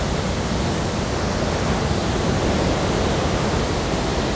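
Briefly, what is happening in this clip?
Rough sea rushing and churning alongside a container ship's hull.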